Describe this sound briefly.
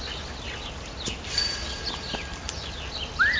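Siberian huskies moving about on dry grass, with scattered rustles and light knocks.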